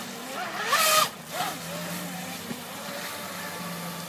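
Small RC jet boat's brushless electric motor (Turnigy 3900 kV on a 3S LiPo) whining, its pitch rising and falling with the throttle as the boat turns. About a second in it revs hard in a loud rising burst with a rush of hiss, and it surges again at the very end.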